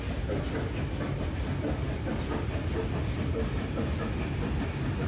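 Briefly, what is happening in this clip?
AD60 class Beyer-Garratt steam locomotive 6029 working away with steam hissing from its cylinders and a repeating exhaust beat. The wheels of its water tank wagon and carriages click over the rails as they roll past.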